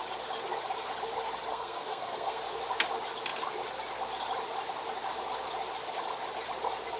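Steady trickle of running aquarium water.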